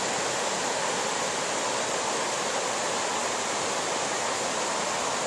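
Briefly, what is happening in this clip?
Shallow mountain stream rushing over rocks and boulders in white-water riffles: a steady, unbroken rush of water.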